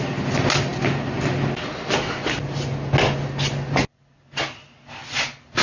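A few sharp knocks and clatters over a steady low hum. The hum cuts off abruptly about two-thirds of the way through, and a sharp clack comes near the end.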